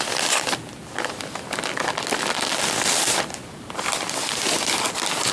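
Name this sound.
plastic bag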